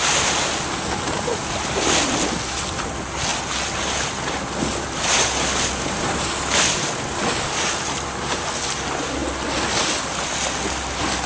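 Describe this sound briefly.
Small boat under way on choppy sea.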